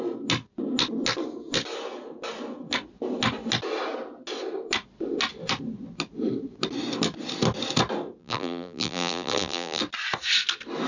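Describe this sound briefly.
Small magnetic balls clicking and snapping together as they are handled and pressed into place.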